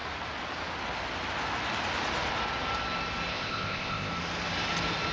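City street traffic noise: a steady rumble of cars running and passing.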